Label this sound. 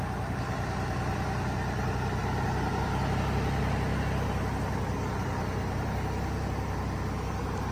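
truck engine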